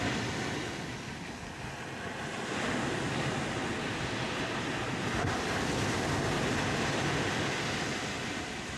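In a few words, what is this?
ocean surf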